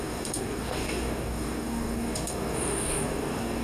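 A few faint computer mouse clicks, scattered and irregular, over quiet room tone.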